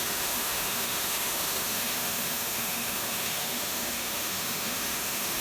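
Kitchen tap running steadily into a sink as hands are rinsed under it.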